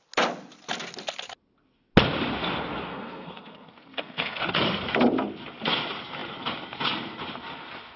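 A 1990 Mercedes 300 airbag fires inside an old Dell desktop PC tower: a single sharp bang about two seconds in. Several seconds of clattering and shattering follow as pieces of the case scatter and land, dying away slowly. Just before it comes about a second of rustling.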